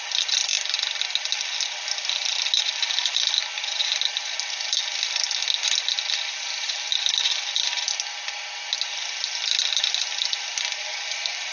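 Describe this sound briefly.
A spoon stirring and beating besan (gram flour) batter in a bowl.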